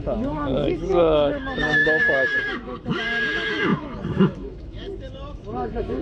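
A horse whinnying: one long, high call in two parts, with a brief break in the middle.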